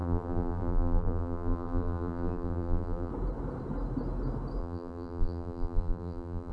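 MBTA commuter rail passenger coaches rolling past at close range: a steady rumble and rattle of steel wheels on the rails over a low drone, easing gradually. Heard from inside a car.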